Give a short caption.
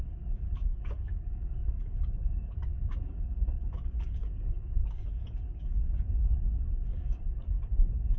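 Towboat's outboard motor idling as a steady low rumble with a faint steady hum above it, while scattered light clicks and knocks come and go throughout.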